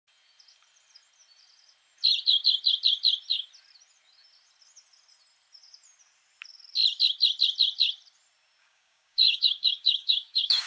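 Alpine accentor singing: three loud runs of rapid, evenly spaced high chirping notes, six to eight in each, with faint twittering between them. A steady hiss comes in just before the end.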